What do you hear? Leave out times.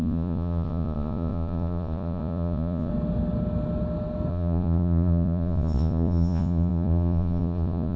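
Alstom RegioCitadis tram under way.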